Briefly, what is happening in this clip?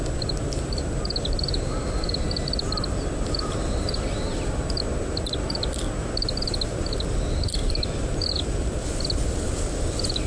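Oriental greenfinches giving their short call notes, many quick chirps in runs, over a steady low rumble of wind.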